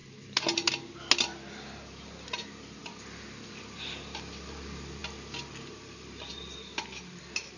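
A stainless steel plate clinking and tapping as honeycomb is handled and squeezed over it, with two sharp clinks in the first second and a half that ring briefly, then scattered lighter taps.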